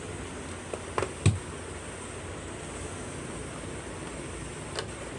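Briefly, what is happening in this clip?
A few short sharp clicks and knocks over a steady hiss.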